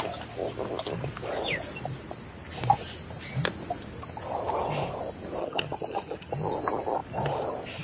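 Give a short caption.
Outdoor wildlife ambience: a steady high insect drone.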